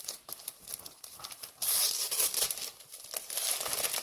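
Wrapping paper crinkling and rustling as a wrapped gift is unwrapped by hand, loudest about two seconds in.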